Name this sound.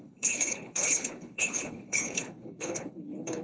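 shackle chains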